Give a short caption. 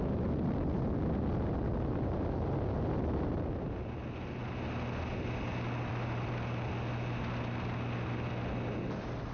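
Light-sport aircraft's propeller engine at full power as the plane takes off and passes close by, getting louder with a sweeping sound as it goes past.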